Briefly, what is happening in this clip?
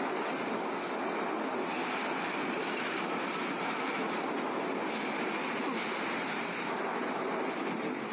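Cyclone-force wind with driving rain.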